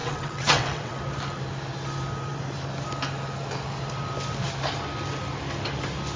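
Excavator's engine running steadily while its backup alarm beeps about once a second, with a few sharp knocks, the loudest about half a second in.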